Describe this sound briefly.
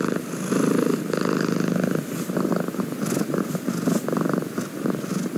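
Domestic cat purring close up.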